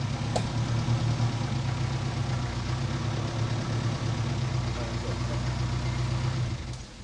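A vehicle engine idling with a steady low hum, shutting off about six and a half seconds in.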